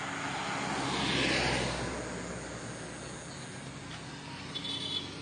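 A motor vehicle passing on the road: tyre and engine noise swells to its loudest about one and a half seconds in and fades away, over a steady low hum. A brief high chirp comes about four and a half seconds in.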